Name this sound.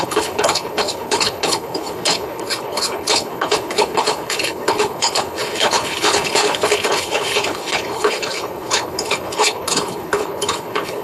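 spoon stirring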